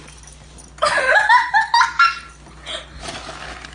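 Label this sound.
laughter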